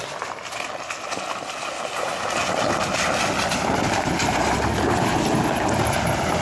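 Ford pickup truck rolling slowly over a wet gravel trail toward the listener, its tyres crunching and popping over loose stones, with the engine running under it. The sound grows louder as the truck nears, strongest from about two and a half seconds in.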